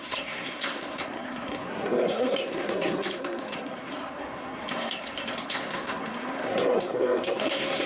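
Coins clinking and clattering in an arcade coin pusher machine, with many small sharp clicks and two longer stretches of rattling about one and a half and six and a half seconds in, over a steady machine hum.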